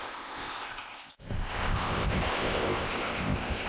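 Small waves breaking and washing over the rocks of a lakeshore, with wind buffeting the microphone as a low rumble. The sound drops out briefly just over a second in, then comes back louder.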